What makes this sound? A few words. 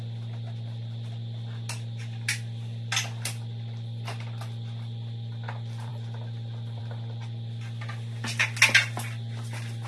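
air conditioner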